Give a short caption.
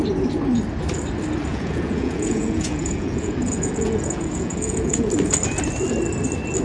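A flock of domestic pigeons cooing steadily together.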